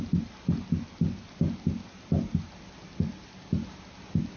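Dry-erase marker writing on a whiteboard: a quick, irregular run of short, dull taps as the strokes land on the board, about three a second, spacing out toward the end.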